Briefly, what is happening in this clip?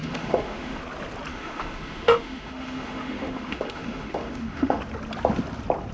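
Bow-mounted electric trolling motor humming steadily.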